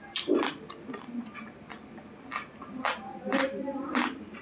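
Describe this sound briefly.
Dry, uncooked basmati rice grains being crunched between the teeth.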